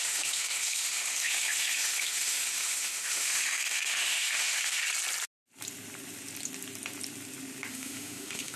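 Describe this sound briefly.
Batter-coated stuffed pointed gourds (potol) sizzling in hot oil in a wok.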